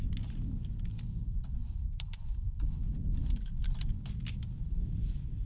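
Strong wind buffeting the microphone with a steady low rumble, over irregular sharp clicks and clinks of camping gear being handled while a tent is pitched.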